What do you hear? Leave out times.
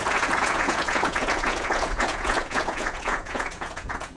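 Audience applauding.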